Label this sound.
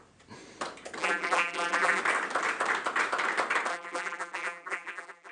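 applause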